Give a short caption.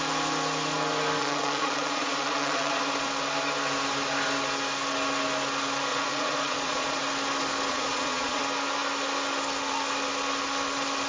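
A power tool running steadily with a constant whine.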